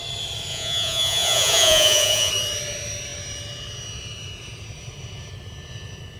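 Electric ducted fan of a radio-controlled T-45 jet model (68 mm metal fan driven by a 4000 kv outrunner on a 3S LiPo) whining in a fast flyby. It grows louder, peaks about one and a half seconds in, drops in pitch as it passes, then fades.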